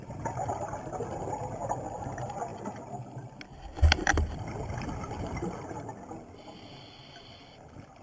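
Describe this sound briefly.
Scuba diver breathing through a regulator underwater.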